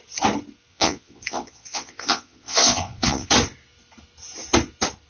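Scattered light clicks, taps and scrapes of a galvanized sheet-metal duct transition being handled and shifted into position on top of a microwave, with a few louder knocks about two and a half to three and a half seconds in.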